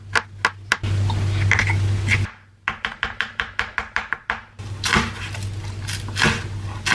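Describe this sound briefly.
Kitchen knife chopping onion and garlic on a bamboo cutting board.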